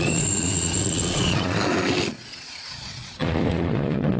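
Power drill running at speed and drilling through the galvanized steel bottom of a planting trough to enlarge its drainage holes: the motor whines up in pitch with a high squeal and holds steady, then stops about two seconds in. A second, rougher noise starts near the end.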